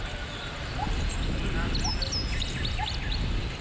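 Birds chirping repeatedly in short rising calls over a loud, steady low rumbling noise from the field recording.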